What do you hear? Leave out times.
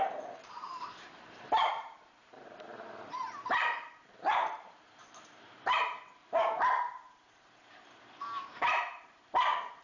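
Shih Tzu barking over and over at her toy hamster.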